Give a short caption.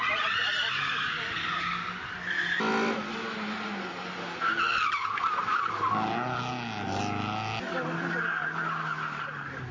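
Rally cars driven hard one after another around a tight tarmac course: engines revving up and falling back again and again as they change gear and brake, with tyres squealing as the cars slide through the turns.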